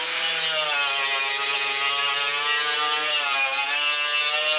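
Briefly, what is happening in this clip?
Electric angle grinder with a wire brush stripping paint and rust off a truck grille ahead of primer. The motor's steady whine dips in pitch each time the brush is pressed onto the metal.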